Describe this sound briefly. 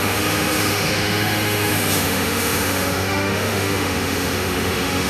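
Backpack-mounted two-stroke brush cutter running while cutting grass.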